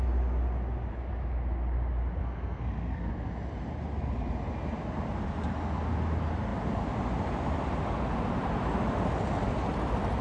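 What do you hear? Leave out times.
Road traffic: a steady low rumble of vehicles with the rush of several passing by in swells.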